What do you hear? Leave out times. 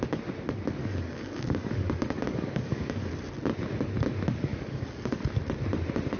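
Aerial firework shells bursting in quick succession.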